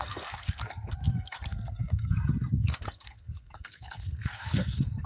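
Water sloshing and dripping around a small boat, with scattered small knocks and a low rumble underneath.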